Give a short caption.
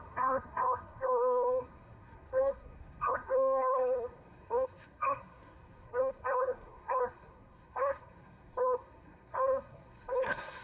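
Beagles baying on a rabbit's trail.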